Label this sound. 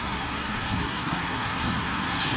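garbage truck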